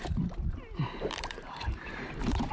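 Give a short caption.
Water splashing and gurgling against a boat's hull, with scattered knocks and clicks.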